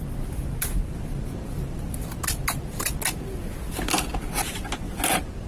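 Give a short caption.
Plastic blister packaging and card being handled and opened by hand: irregular crinkles, rustles and sharp clicks.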